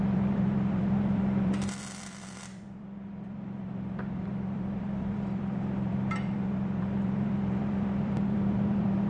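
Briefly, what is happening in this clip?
Arc welding on steel railing tubing: a steady crackle over a low hum.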